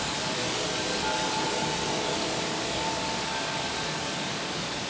Soundscapes > Nature
A deck recording of a thunderstorm that passed my neck of the woods. Audio begins with the sounds of wind and my deck's windchimes. Soon wind driven rain comes in with some moderate thunder rumbles. The rain eventually tapers off. NOTE: This recording is as-is. No edits. There are some "oddball" sounds here & there. A distant train horn can be heard near the beginning. Some people can be heard in a nearby athletic field along with some distant sounds of trucks on a highway. A landscaper's leaf blower can also be heard before the heavy rain kicks in. Near the end distant volunteer firefighter sirens can be head going off and a commercial jet flies by. Recorded with my usual Zoom H6 Essential recorder. Sound edited in AVS audio software.